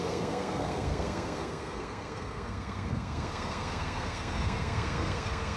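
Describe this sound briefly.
Rokbak articulated dump truck driving past close by on concrete, its diesel engine running under a steady low rumble.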